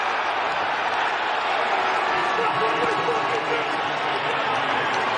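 Steady noise of a large stadium crowd after a touchdown, heard through the TV broadcast, with faint voices mixed in.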